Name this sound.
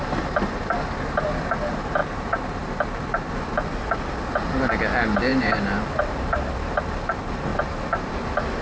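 indicator relay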